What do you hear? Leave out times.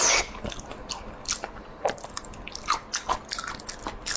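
Close-miked eating: a person sucking on, biting into and chewing glossy braised pieces.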